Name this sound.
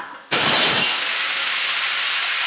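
angle grinder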